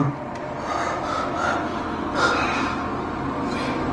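A person breathing hard, with a few audible breaths about halfway through and near the end, after a short voiced sound at the very start.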